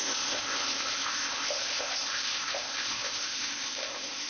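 Diced raw carrots dropped into hot mustard oil in a kadhai: a sudden loud sizzle as they land, settling into steady frying with scattered small pops. A faint steady hum runs underneath.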